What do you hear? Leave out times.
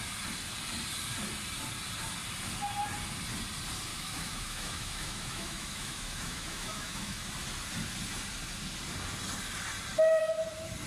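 Lancashire and Yorkshire Railway steam tank locomotive working a train of coaches, its exhaust chuffing in slow beats over a steady hiss of steam.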